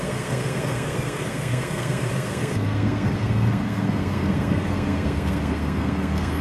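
Road traffic noise, then after a cut a steady low hum beside an electric tram standing at a stop. A few sharp clicks near the end as the tram's cab door handle is worked.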